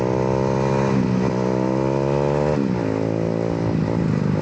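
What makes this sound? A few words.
motorcycle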